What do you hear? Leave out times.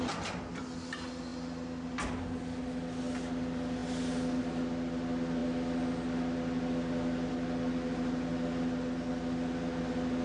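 Formech vacuum-forming machine running with a steady, even machine hum.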